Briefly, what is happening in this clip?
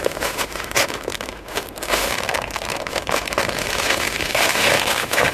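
Thin clear plastic bag crinkling and crackling as a box is slid out of it, a dense run of small sharp crackles.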